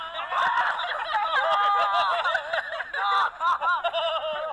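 Several men laughing and calling out, with short repeated bursts of laughter near the end.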